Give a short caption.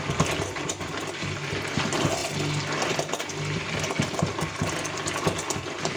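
Electric stick (immersion) blender running steadily in a plastic bucket of raw soap batter made from lard, sunflower oil and lye, mixing in the freshly added dishwashing liquid.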